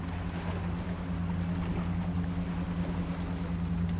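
Boat engine idling, a steady low hum, with a few faint clicks near the end.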